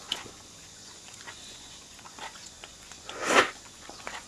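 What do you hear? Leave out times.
A Jindo dog licking ice cream from a small plastic cup: faint wet tongue clicks and lapping.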